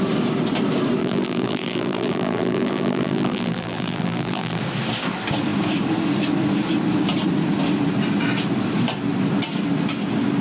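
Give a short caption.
Stir-frying in a wok, likely the fried rice for the stuffing: a metal ladle scrapes and clanks against the wok over steady sizzling, with frequent sharp knocks throughout.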